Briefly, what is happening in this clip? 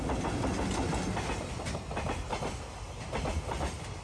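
EF64 electric locomotive hauling a container freight train past.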